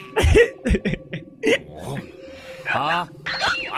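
Anime character voices exchanging short lines, including a questioning "Huh?", with a couple of short low thumps about half a second and a second in. A man laughs near the end.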